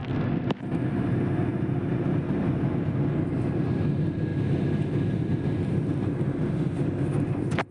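Shuttle bus driving, heard from inside its cabin: a steady low engine and road noise, which drops out for a moment near the end.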